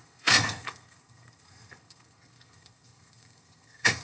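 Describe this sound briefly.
Kitchen utensils knocking against a frying pan on an electric stove.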